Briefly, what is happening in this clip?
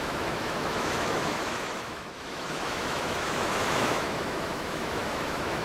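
Rushing water of a cruise ship's wake churning behind the stern, with wind.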